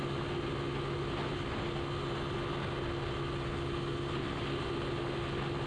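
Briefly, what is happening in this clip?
Motorcycle engine running at a steady cruising speed, holding one pitch with no gear changes, under a constant rush of wind and road noise.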